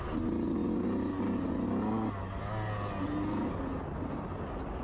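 Yamaha YZ125X two-stroke dirt bike engine revving hard under throttle. It surges about half a second in, drops back near two seconds, and picks up again in uneven bursts as the throttle is worked over the course.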